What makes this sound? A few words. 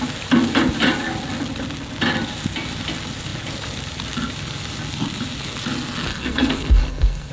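sizzling meat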